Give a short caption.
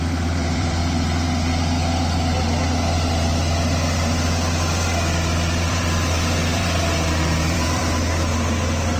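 Kubota L4508 tractor's diesel engine running steadily under load as it drives a rotavator through a flooded paddy field.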